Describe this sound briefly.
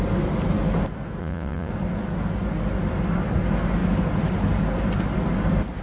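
Steady low rumble of an approaching tugboat's engine with wind and water, its level dropping abruptly a few times.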